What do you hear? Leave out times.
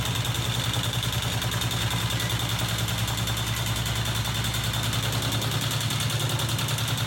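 Homemade electric-motor-driven magnet crankshaft mechanism running steadily, powered by a 24 V battery: an even mechanical hum with a steady high whine over it.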